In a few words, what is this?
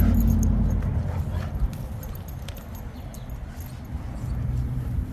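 wind, dog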